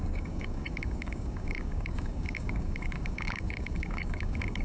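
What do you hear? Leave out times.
Airbus A380 cabin noise while taxiing: a steady low rumble with frequent light clicks and rattles.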